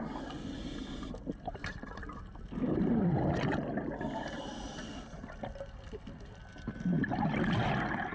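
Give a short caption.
Scuba diver breathing through a regulator underwater.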